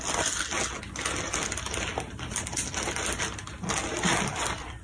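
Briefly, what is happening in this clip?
Hands handling jewelry close to the microphone.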